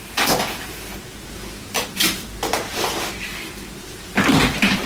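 Plastic lid being fitted and pressed down onto a clear plastic storage box, with a cluster of louder knocks near the end. Before that, a few faint knocks and rustles as items are handled in the box.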